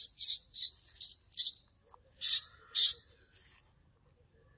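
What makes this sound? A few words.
bird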